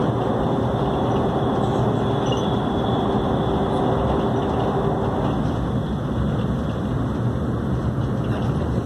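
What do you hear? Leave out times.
Cabin running noise of an AREX express electric train, a Hyundai Rotem multiple unit, moving along the line: a steady low rumble of wheels on track heard through the carriage.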